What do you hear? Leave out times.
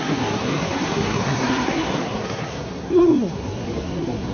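Ocean surf washing up the beach, swelling and ebbing in long surges, with wind buffeting the microphone.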